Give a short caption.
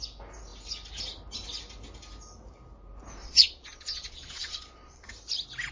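Eurasian tree sparrows chirping: clusters of quick, high chirps come again and again with short pauses between.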